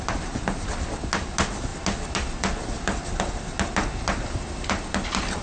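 Chalk writing on a blackboard: faint, irregular sharp taps and scrapes, about three a second.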